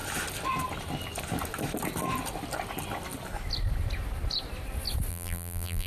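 A cat eating from a plate: irregular small wet clicks of chewing and lapping. About halfway through, this gives way to a low outdoor rumble with a few short, high bird chirps.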